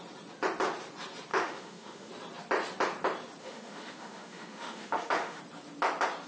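Chalk writing on a blackboard: sharp taps and short scratchy strokes of the chalk, coming irregularly in small clusters as the letters are formed.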